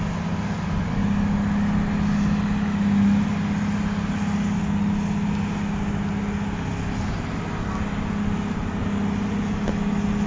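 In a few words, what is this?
vehicle engine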